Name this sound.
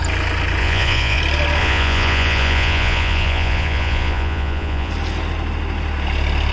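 tractor engine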